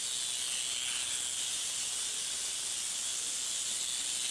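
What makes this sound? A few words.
toy helicopter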